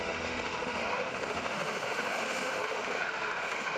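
Bell 206 JetRanger-type light turbine helicopter running close by: a steady mix of engine and rotor noise with no breaks or impacts.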